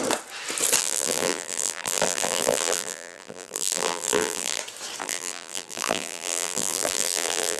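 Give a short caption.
A sealed cardboard shipping case being slit open along its taped seam with a blade and unpacked: cardboard scraping, rustling and tearing, with irregular knocks as the boxes of trading cards are lifted out and set down.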